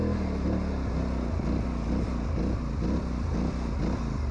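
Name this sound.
ATV engine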